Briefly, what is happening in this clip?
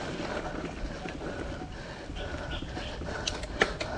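Mountain bike ridden over a rough dirt trail.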